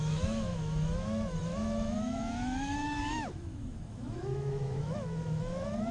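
Freestyle quadcopter's T-Motor LF40 2305 2450kv brushless motors and HQProp Ethix S3 propellers whining, the pitch rising and falling with the throttle. The pitch drops sharply about three seconds in as the throttle is cut, then climbs again.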